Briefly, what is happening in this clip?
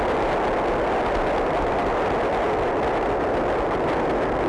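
Large crowd applauding steadily, a dense even clatter of clapping on an old, muffled recording, starting as the speech ends.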